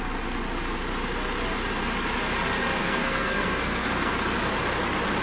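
Dynapac CC522 double-drum asphalt roller's diesel engine running steadily as the roller drives over fresh asphalt, with a constant deep hum underneath.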